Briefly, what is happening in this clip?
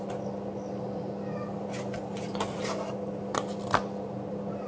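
Corsair HX1200 power supply's metal case being turned over in the hands, giving a few light clicks and knocks.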